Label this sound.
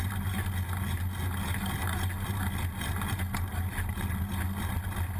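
wind noise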